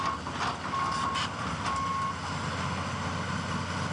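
Heavy diesel engine of a John Deere 330C LC excavator running steadily. Over it come three short, high backup-alarm beeps in the first couple of seconds, the first one shortest, and a few sharp metallic knocks.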